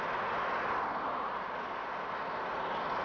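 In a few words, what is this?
steam locomotive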